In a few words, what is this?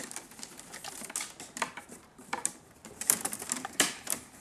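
basket weaving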